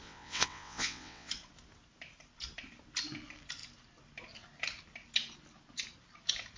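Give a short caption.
Close-up eating sounds of people eating rice and curry with their hands.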